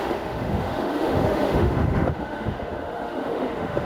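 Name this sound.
freight train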